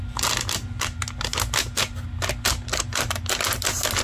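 Plastic protective film crackling and a perforated metal fan grill clicking as a hand presses and rubs over a laptop cooling pad: a rapid, irregular run of sharp clicks.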